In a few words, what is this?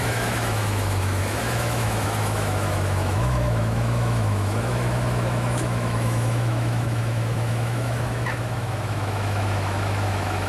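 car engine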